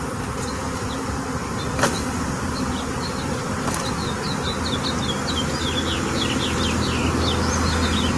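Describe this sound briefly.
Swarm of honeybees buzzing steadily around an open hive box as the clustered swarm moves down off its branch into the hive.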